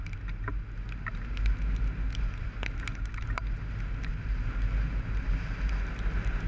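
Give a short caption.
A Honda motorcycle being ridden in the rain, heard from a camera mounted on the rider: wind buffets the microphone with a low rumble and road noise.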